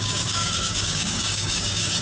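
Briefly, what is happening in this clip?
A hand wire brush scrubbing up and down a steel weld in fast, rhythmic strokes, cleaning the freshly laid cap pass of a MAG butt weld.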